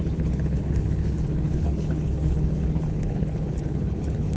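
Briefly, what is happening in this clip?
An engine running steadily with a low hum, with a few faint ticks over it.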